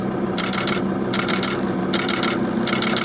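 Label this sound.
camera shutter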